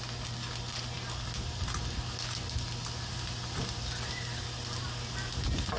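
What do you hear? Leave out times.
Dumplings frying in oil in a nonstick pan, a steady sizzle, with scattered sharp clicks and taps of metal tongs against the pan and dumplings as they are turned.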